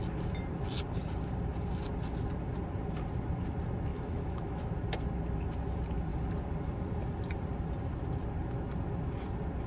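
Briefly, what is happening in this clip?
Car air conditioning running with a steady hum, heard inside the parked car's cabin. Now and then a faint click from eating.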